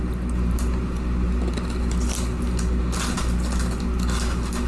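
Scattered light clicks and crackles from a snack packet being handled, a few seconds apart, over a low steady hum.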